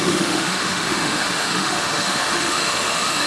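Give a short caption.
Cessna Citation M2 business jet's twin turbofan engines running at taxi power: a steady jet roar with a high, even whine as the aircraft taxis and turns on the runway.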